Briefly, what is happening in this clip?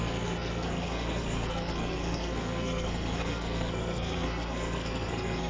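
Engine-driven portable welding machine running steadily.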